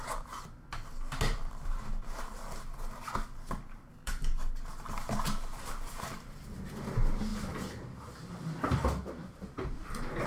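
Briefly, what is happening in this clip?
Hands unwrapping and opening a sealed hockey card hobby box: plastic wrap and cardboard packaging handled, with scattered light clicks, taps and short rustles.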